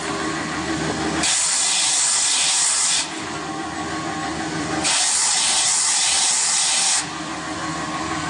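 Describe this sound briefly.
Gecam 131 corner linisher, an oscillating abrasive belt grinding the welded corner seam of a sheet-metal box.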